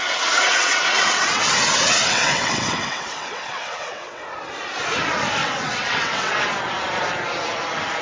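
Engine of a radio-controlled model F-16 jet flying past: a high whine over a rushing hiss, loudest in the first couple of seconds and falling in pitch as it passes. It fades around the middle, then swells again about five seconds in on the next pass.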